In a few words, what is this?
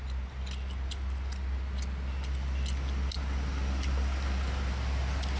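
engine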